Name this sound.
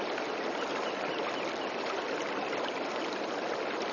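flowing water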